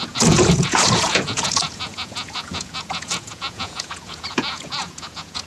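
Nylon fishing handline being hauled in hand over hand, a short rasp or squeak with each pull. The pulls are loudest in the first two seconds, then run on at about four or five a second and fade toward the end.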